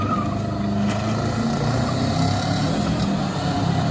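Road traffic: car engines running and moving through the intersection, a steady low rumble.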